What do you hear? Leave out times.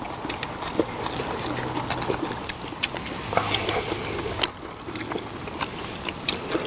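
Several people chewing and eating stir-fried pork with kimchi, with mouth sounds and metal chopsticks clicking and scraping on bowls and the cast-iron griddle.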